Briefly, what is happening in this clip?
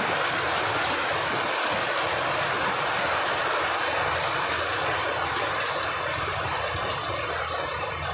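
Steady rain falling, an even hiss that slowly eases off.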